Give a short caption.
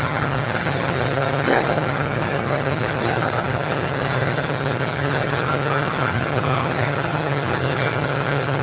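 Tractor engine idling steadily, with people talking around it.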